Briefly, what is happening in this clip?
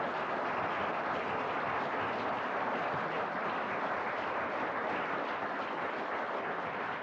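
Audience applauding at the close of a lecture: a few scattered claps.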